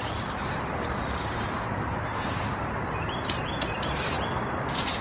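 Steady outdoor background noise with faint bird chirps. A few sharp clicks come in the second half as a steel tape measure is pulled out and handled.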